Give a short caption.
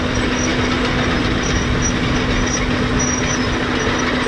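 Allis-Chalmers HD-6 crawler tractor's engine running hard under load as it pulls a weight-transfer sled, loud and steady.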